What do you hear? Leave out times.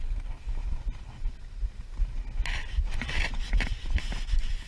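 Wind rumbling on an action-camera microphone, with scattered clicks and scrapes of rod and line handling, and a few spells of heavy breathing.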